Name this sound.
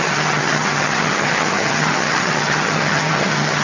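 water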